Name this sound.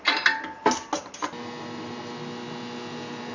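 powder coating gun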